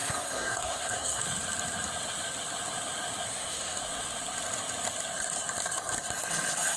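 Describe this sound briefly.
Model train running with a camera riding on board.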